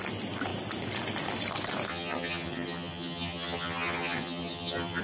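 Thick tomato-paste sauce simmering in a frying pan, its bubbles popping and plopping in small irregular clicks.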